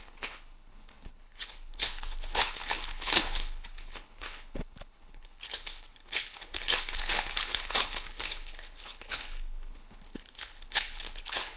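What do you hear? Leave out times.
Foil-wrapped baseball card packs being torn open and crumpled by hand: crinkling, tearing wrapper noise in repeated spurts.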